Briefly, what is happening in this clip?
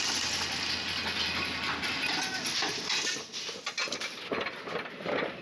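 Loaded manganese ore tub hauled up an inclined rail track by cable, its steel wheels rattling on the rails over a steady hum.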